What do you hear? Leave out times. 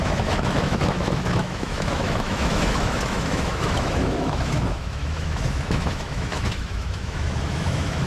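Land Rover Discovery 4 driving over an iced-over track, its tyres crunching and cracking through the ice over a low rumble, with wind buffeting the microphone.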